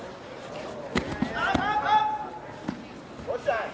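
Raised voices shouting from around a grappling mat, one high, strained call held for about a second near the middle, over a low hall murmur. A few sharp thumps come about a second in.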